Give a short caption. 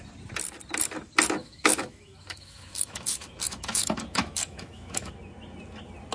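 Socket ratchet clicking in quick runs with short pauses, its pawl ticking as 10 mm bolts are driven in to hold a headlight.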